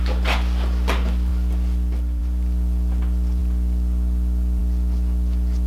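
Brush strokes wetting out fiberglass cloth with epoxy, a couple of short scratchy strokes about half a second in and fainter dabs after, over a steady low hum.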